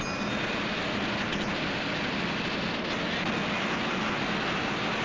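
Steady roar of factory machinery with a constant low hum.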